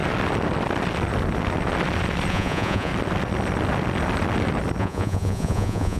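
Steady whir of a camera drone's motors and propellers heard from on board, with two faint steady high tones and wind buffeting the microphone.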